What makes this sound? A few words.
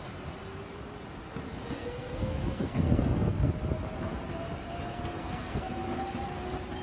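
tram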